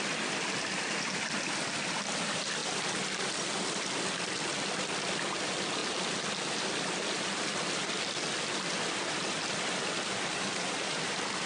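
Shallow creek water running steadily over rock ledges, with a few faint splashes.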